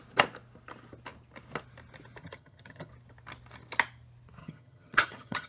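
Irregular light clicks and taps of hard plastic, with a few sharper knocks, as a screw is worked out of the plastic underside of a Hoover WindTunnel Supreme upright vacuum.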